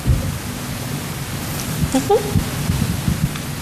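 A handful of dull, low thumps and knocks from handling at the lectern: one just after the start, then a quick run of four about two and a half seconds in. Under them is a steady room hum, and a brief murmured voice comes about two seconds in.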